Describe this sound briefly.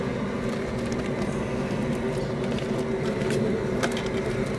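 Steady hum and rush of a propane cooking burner running, with a few light clicks and knocks as blue crabs are shifted around on the cooker.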